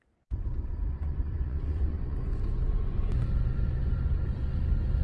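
Car driving along a road, heard from inside the cabin: a steady low rumble of engine and tyre noise that cuts in abruptly about half a second in, after near silence.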